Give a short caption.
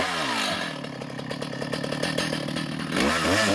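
Husqvarna 281 XP two-stroke chainsaw making three long cuts through logs at full throttle, its pitch sagging and recovering as the chain loads up in the wood. Between cuts it drops back toward idle with a few quick throttle blips.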